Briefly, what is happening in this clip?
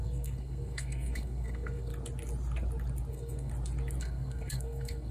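Feral cat chewing wet cat food from a plate: scattered short wet clicks and smacks, over a steady low hum.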